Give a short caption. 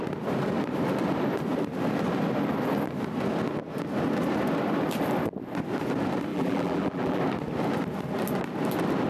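Aerial firework shells bursting in quick succession, their bangs running together into a continuous rumble without pause.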